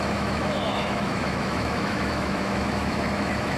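Mercedes-Benz OF1623 bus's front-mounted six-cylinder diesel engine running steadily at low revs as the bus pulls slowly away: an even low drone.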